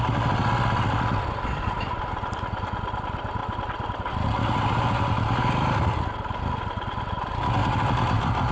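Motorcycle engine running at low speed as the bike creeps along, with the throttle opened three times in short stretches between steadier, quieter running.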